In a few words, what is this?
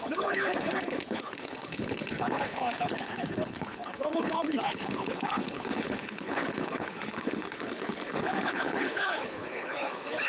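paintball marker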